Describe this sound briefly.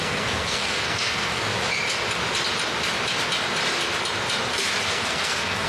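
Loud, steady machinery noise with irregular faint clicks and crackles scattered through it.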